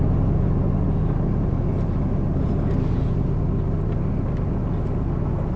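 Steady low rumble of a car driving along the road, engine and tyre noise with no change in pace.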